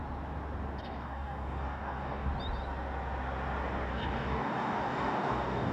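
Outdoor street ambience: a steady hum and wash of distant traffic that fades in at the start and slowly grows louder, with a few brief bird chirps scattered through it.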